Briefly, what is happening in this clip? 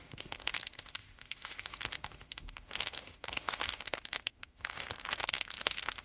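Plastic film crinkling and crackling close up as fingers twist and tuck its ends shut around a log of raw ground-chicken salami mixture. It is a steady run of small crackles with a couple of short pauses.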